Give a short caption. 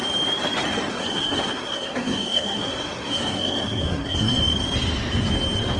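Freight cars rolling slowly through a rail yard, their wheel flanges giving a steady, slightly wavering high-pitched squeal.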